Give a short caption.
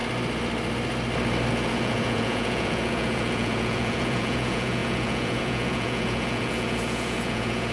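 John Deere 5083E tractor's diesel engine running steadily while pulling a John Deere 459 round baler.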